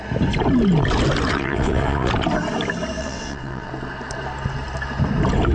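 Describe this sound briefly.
Scuba diver breathing underwater through an Atomic regulator.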